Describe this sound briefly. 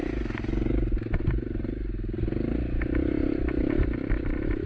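Motorcycle engine running under load, its note rising and falling, with many knocks and rattles as the bike goes over a rough, rocky trail.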